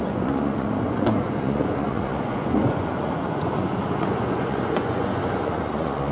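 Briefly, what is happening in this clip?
Diesel-electric freight locomotives running at low speed, a steady low engine rumble with a few faint clicks from the train.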